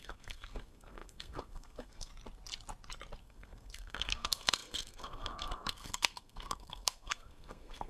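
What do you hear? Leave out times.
Close-up eating sounds of raw spiny lobster meat: biting and chewing, with frequent short clicks and crackles from the tail shell as the meat is pulled out of it.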